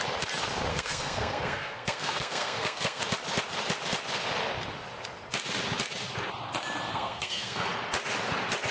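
Glock pistol firing rapid strings of shots, several a second, each a sharp crack, with a short lull about five seconds in.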